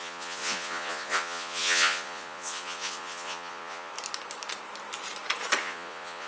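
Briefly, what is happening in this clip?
Plastic and cardboard packaging being handled: a clear plastic bag and plastic tray crinkling and crackling, and paperboard box flaps rustling.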